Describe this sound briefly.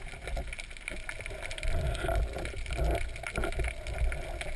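Muffled underwater water noise as a freediver swims up through open water, a low rushing and gurgling.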